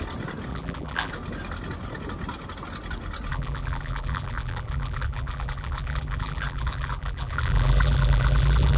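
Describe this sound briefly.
1965 International pickup's engine and exhaust on the move, the low engine note climbing under acceleration several times and easing off.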